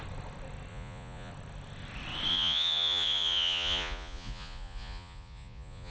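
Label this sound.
firework rocket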